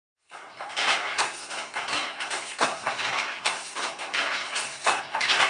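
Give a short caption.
Wooden handloom being worked.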